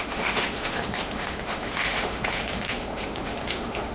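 Butter wrapper being crumpled by hand: a run of quick, irregular crinkles and crackles lasting about four seconds.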